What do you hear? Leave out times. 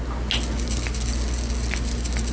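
Small items being handled by hand.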